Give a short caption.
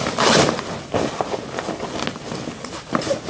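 Rustling and bumping of an accordion folder being pushed into a fabric backpack.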